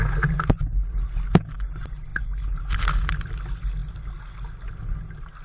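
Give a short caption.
Choppy water lapping and slapping against a kayak-mounted camera at the waterline, over a steady low rumble.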